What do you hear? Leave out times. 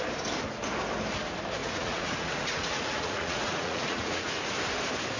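Wheel loader pushing over a shack: a diesel engine under load with corrugated metal roofing sheets and timbers scraping, rattling and crashing as the structure gives way, a dense clatter.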